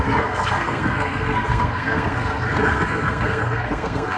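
Steady rumble and rush of a moving passenger train heard from inside a coach: wheels running on the rails, with wind noise.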